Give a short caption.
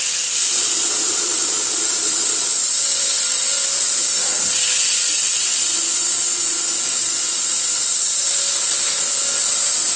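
Steady loud hiss of an air blast nozzle aimed at the cut while a CNC mill turns a part held in its spindle against a fixed lathe tool.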